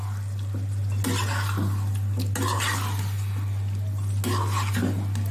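Chicken pieces frying over high heat in ghee and butter in a black non-stick pan, sizzling steadily. A metal spatula stirs them and scrapes across the pan in several strokes.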